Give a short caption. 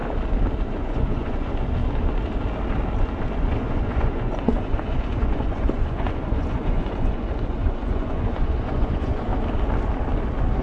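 Steady wind rush on the microphone and tyre noise from an e-bike rolling along a trail.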